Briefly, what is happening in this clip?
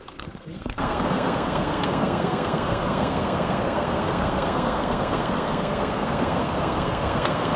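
Mountain stream rushing over rocks.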